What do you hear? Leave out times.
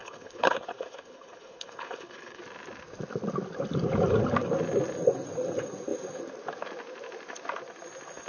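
Scuba diver's regulator exhalations underwater.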